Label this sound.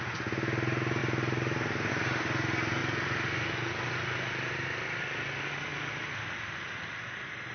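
vehicle engine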